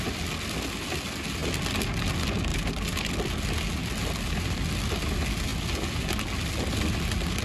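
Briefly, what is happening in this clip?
A car driving in heavy rain: rain hitting the car over a steady low rumble of engine and road noise.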